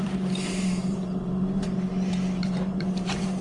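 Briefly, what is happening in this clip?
Carving knife slicing into a hand-held wooden figure.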